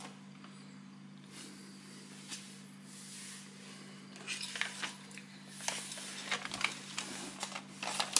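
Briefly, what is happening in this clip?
Plastic sheeting crinkling and rustling in irregular bursts as hands move over it, handling a small fan and its wires.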